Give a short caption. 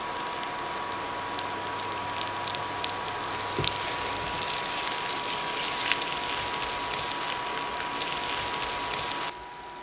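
Butter and oil sizzling and bubbling around potatoes in a frying pan, an even hiss with scattered small crackles.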